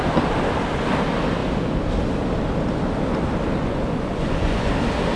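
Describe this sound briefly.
Small sea waves breaking and washing up a sandy beach.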